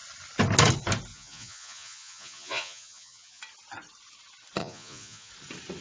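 Meat and tomato filling sizzling in a frying pan, with a loud clank of a pot being set down on the gas stove's grate about half a second in and a few light clinks of a glass lid over the pan.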